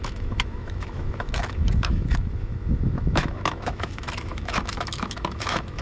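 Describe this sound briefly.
Clicks, knocks and rattles of fishing tackle being handled in an open plastic tackle box while a line is rigged, over a low rumble.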